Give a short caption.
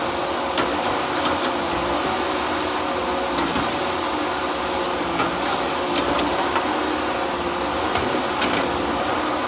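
Diesel engine of a Tigercat 234B knuckleboom log loader running steadily under work, with a few sharp knocks.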